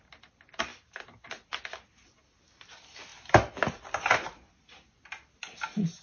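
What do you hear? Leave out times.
Irregular clicks, taps and rustles of hands handling guitar effects pedals and plugging in power cables.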